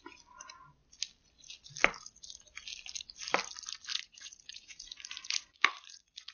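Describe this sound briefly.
Gloved hands pulling apart and squeezing pieces of raw spicy marinated crab (yangnyeom gejang).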